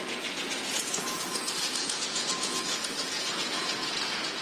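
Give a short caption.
Water-powered textile mill machinery running, a steady rapid mechanical clatter of many fast clicks.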